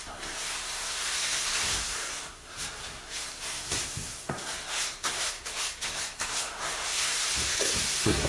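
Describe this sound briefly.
Hand applicator pad rubbing water-based seal coat across a sanded wood floor in strokes that swell and fade, with scattered clicks and knocks.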